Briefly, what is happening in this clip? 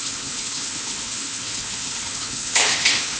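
Steady hiss with a few faint steady hum tones: the cooling fans of a powered-up enclosed laser marking machine running.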